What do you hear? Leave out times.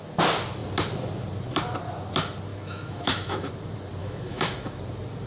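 Kitchen knife dicing cucumber on a cutting board.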